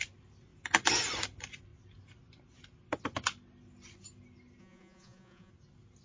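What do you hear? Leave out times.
Light plastic clicks and taps of a car door trim panel being worked on by hand.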